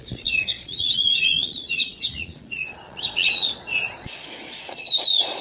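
Small songbirds calling: a run of short, wavering high chirps over the first four seconds, then after a brief gap one more wavering call near the end.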